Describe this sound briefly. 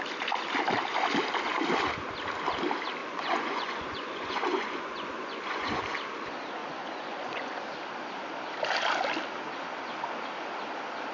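Shallow river flowing steadily, with splashes from a person wading and running through the water.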